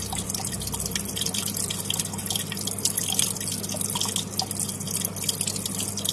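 Water trickling and dripping in a paludarium's small waterfall, many light irregular drips over a steady low hum.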